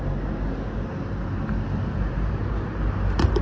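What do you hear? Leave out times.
Steady car and traffic noise.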